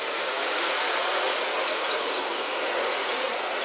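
Steady outdoor background hiss with faint, indistinct voices.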